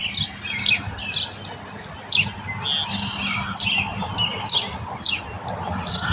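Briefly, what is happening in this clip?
Small birds chirping.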